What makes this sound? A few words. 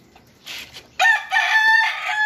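rooster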